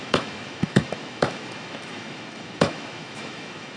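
Computer keyboard keystrokes: a handful of single, sharp key presses at uneven intervals over about three seconds.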